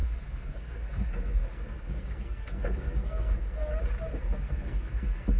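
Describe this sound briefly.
Wind rumbling on the microphone aboard a small sailboat under sail, with water rushing along the hull and a few scattered knocks and creaks from the boat.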